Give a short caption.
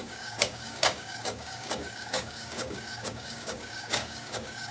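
Kodak ESP Office 6150 inkjet all-in-one printing a colour photo: the print-head carriage shuttles back and forth in a steady, quick, even rhythm.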